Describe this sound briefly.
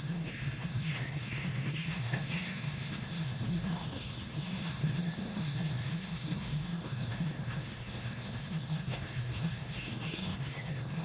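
Steady, unbroken high-pitched insect chorus, over a low steady hum.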